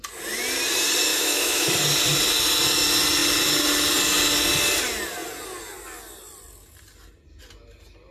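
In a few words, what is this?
vacuum cleaner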